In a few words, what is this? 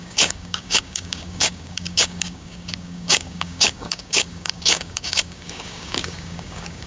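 firesteel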